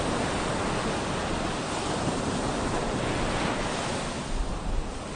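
Ocean surf breaking and washing up a sandy beach: a steady rush of waves, swelling a little louder about four and a half seconds in.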